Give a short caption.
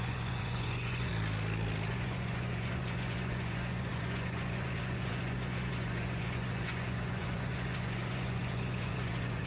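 1951 Allis-Chalmers CA tractor's four-cylinder engine running at a steady speed, plausibly while pulling a one-bottom plow through the ground; an even, unchanging engine note with a strong low hum.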